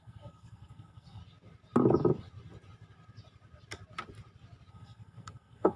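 Small metal parts of a Fugu Tora 4000 spinning reel's bail arm and line roller being handled and unscrewed during a teardown. A dull knock about one and a half seconds in, then a few light clicks, the last two close together near the end.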